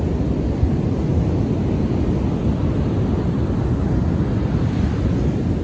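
Ocean surf breaking and washing up a sandy beach, with a low rumble of wind on the microphone; the hiss of a wave swells from about two seconds in and is loudest near the end.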